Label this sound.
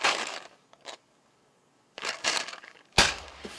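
mechanical keyboard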